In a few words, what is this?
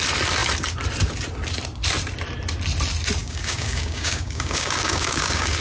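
plastic bag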